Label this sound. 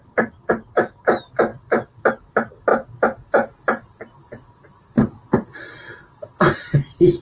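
laughter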